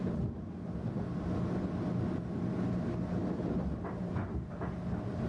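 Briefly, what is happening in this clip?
Ride noise heard inside a Metro-North M7A electric multiple-unit car running at speed: a steady rumble of wheels on rail with a constant low hum.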